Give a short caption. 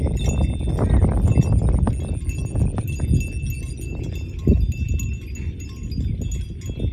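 Cow tearing and cropping grass close by in an irregular run of short crunches, over a low wind rumble on the microphone.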